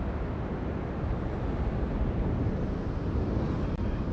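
Ocean surf breaking and washing over a rocky lava shoreline: a steady, unbroken rush of churning water.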